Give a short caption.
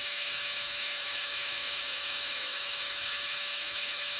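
High-speed dental handpiece whining steadily as its bur rounds off the internal walls and angles of a class I cavity in a plastic typodont lower first molar.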